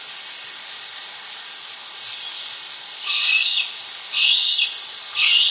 A hawk screeching at some distance. Probably a Cooper's Hawk.
field-recording, screech, hawk